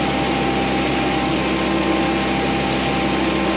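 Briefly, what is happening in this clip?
Cashew-nut-shell crushing and pellet-forming plant running: electric motors, the crusher and the conveyors make a steady, loud mechanical hum with several steady tones.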